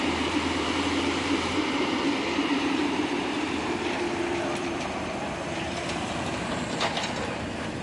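Tracked corn combine harvester running as it drives off on its crawler tracks: a steady engine drone, with a deep low hum that drops away about one and a half seconds in. It gets a little fainter toward the end.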